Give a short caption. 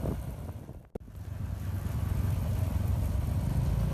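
Motorcycle engines running steadily while riding at road speed, heard from on board a moving motorcycle.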